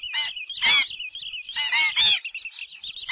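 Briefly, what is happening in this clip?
A flock of pied stilts calling with short, sharp yapping notes. A few spaced calls come first.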